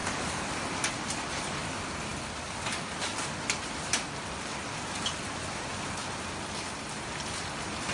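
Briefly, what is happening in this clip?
Heavy rain pouring steadily, with frequent sharp taps of drops striking a surface close by.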